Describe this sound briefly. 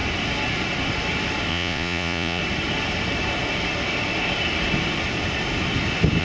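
Jet engines of an Air France Boeing 777-200ER running with a steady high whine.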